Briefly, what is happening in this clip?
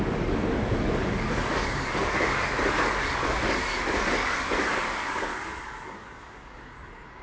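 A train passing at speed on the line.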